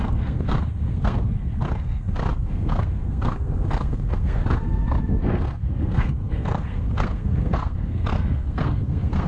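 Horse galloping on grass, its strides and breaths falling in an even beat of about two and a half a second, under heavy wind rumble on the microphone. A short steady tone sounds briefly about four and a half seconds in.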